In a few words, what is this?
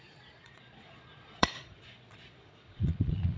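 hammer and punch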